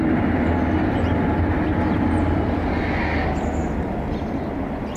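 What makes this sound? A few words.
bird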